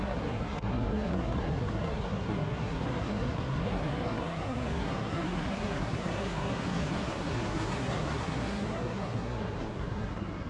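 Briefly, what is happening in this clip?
White-water river rapids rushing over rocks, a steady loud noise of moving water.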